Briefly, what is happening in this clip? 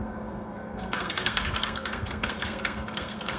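Fast typing on a budget mechanical keyboard.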